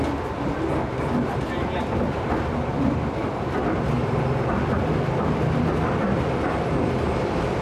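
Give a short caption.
Tram running along street track, heard from inside: steady wheel-on-rail rumble and rattle.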